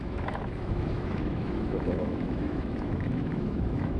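Steady low rumble of wind buffeting the microphone of a camera on a moving bicycle, with the bike rolling along.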